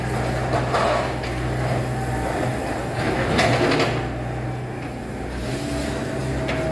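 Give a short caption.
Diesel engines of a mini excavator and a three-wheeled công nông farm truck running steadily, with several loud thuds and clatters as scoops of soil and broken brick drop into the truck's bed.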